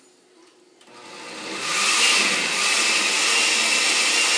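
Countertop glass-jar blender switched on about a second in, spinning up over roughly a second and then running steadily with a high motor whine as it purées softened red chile pods in their cooking liquid.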